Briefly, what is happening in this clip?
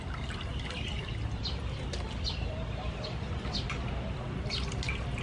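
Squid being washed by hand in a stainless steel bowl of water: irregular small splashes, sloshing and drips.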